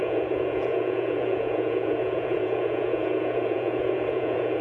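Steady hiss with a low, even hum beneath it and no other events: the background noise of the recording during a pause in the narration.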